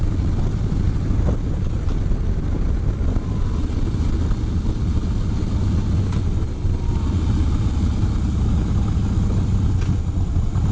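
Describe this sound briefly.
Harley-Davidson V-twin motorcycle engine running steadily at cruising speed, with wind rushing over the microphone.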